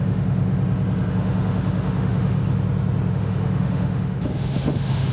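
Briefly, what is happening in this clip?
Boat under way: a steady low engine drone, with water rushing along the hull and wind buffeting the microphone.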